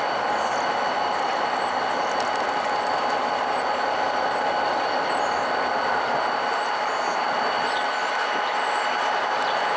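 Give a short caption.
Diesel-electric locomotive running while stopped, a steady drone carrying several high whining tones that hold their pitch.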